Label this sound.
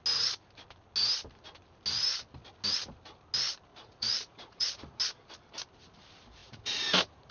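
cordless drill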